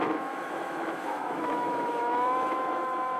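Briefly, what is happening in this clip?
Gasoline Ford Ranger pickup driving, heard from inside the cab.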